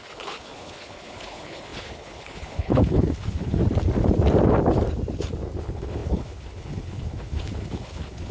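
Wind buffeting the microphone as a low rumble, with a strong gust from about three seconds in that eases off a few seconds later, over faint footsteps on dry ground.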